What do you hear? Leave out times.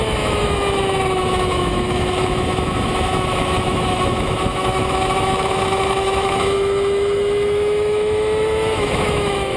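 2007 Yamaha R6's inline-four engine at high revs on a track lap, its pitch climbing and falling as the rider works the throttle and gears, with a few sudden steps in pitch. Steady wind rush runs under it.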